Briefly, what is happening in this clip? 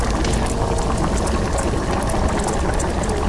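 A steady, even rushing noise like running or pouring water, with a few faint tones drifting underneath.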